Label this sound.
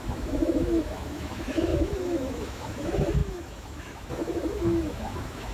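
bird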